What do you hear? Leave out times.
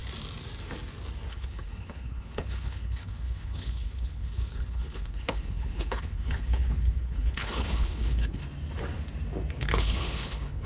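Stretch suede being cut and torn away around the openings of a car's rear package tray: scattered scraping, tearing and crinkling of fabric against the board, with many sharp clicks.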